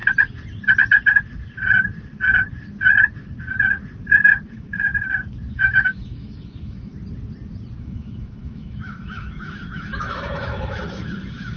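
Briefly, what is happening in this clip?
Wild turkeys calling: a run of evenly spaced yelps.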